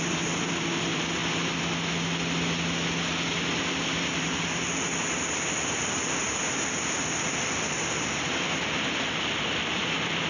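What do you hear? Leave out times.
Grain cleaning and grading machine running: a steady motor hum under a loud, even rushing noise.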